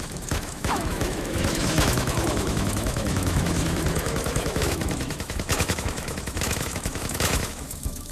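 Rapid gunfire from automatic weapons, a dense string of shots that stops abruptly about seven seconds in.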